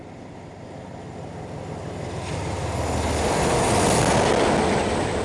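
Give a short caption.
Class 47 diesel locomotive passing at speed.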